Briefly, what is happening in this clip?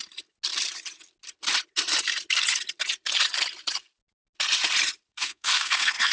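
Heavy-duty aluminum foil crinkling and crumpling in irregular bursts with brief pauses, as gloved hands fold and press it tightly around a smoked pork butt.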